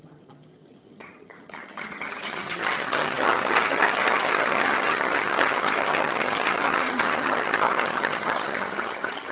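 Audience applauding: a few scattered claps at first, then the applause swells about one and a half seconds in and holds steady.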